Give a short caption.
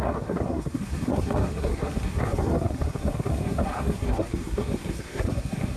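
Heavy wind buffeting a phone's microphone on a tandem bicycle freewheeling fast downhill.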